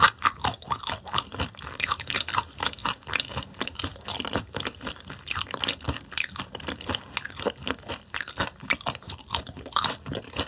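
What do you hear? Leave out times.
Close-miked chewing of raw damselfish sashimi, a crisp, crackling crunch that goes on without a break as the fish's tough bones are bitten through.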